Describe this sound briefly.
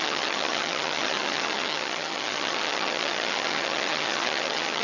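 A snowmelt- and rain-swollen mountain brook rushing loudly and steadily over rocks.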